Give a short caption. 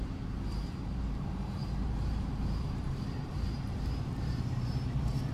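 City bus driving along, heard from inside the cabin.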